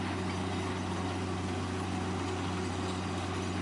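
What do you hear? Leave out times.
Heavy engine of a borewell drilling rig running steadily at a loud, constant level.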